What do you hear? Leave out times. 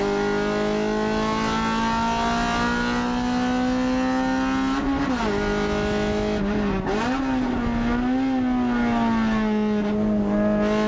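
Engine of a stripped-out Honda Civic race car heard from inside the cabin, running hard at high revs on track. Its pitch climbs steadily under acceleration and drops at each gear change.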